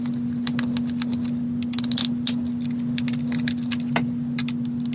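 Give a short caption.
Irregular light metallic clicks and taps of a screwdriver working out the small screws of a Zama C1U-H61 carburetor's primer bulb retainer, with the screws set down now and then. A faint steady hum runs underneath.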